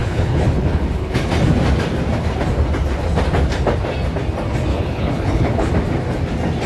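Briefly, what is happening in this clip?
Inside a moving electric commuter train: the steady rumble of the carriage, with the clickety-clack of wheels running over rail joints.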